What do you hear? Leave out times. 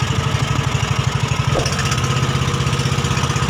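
Engine of a motorized outrigger fishing boat running steadily while the boat is under way, with a fast, even putter.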